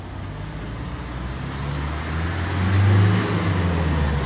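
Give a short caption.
Street traffic.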